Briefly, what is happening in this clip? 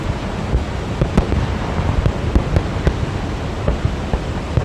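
Fireworks display.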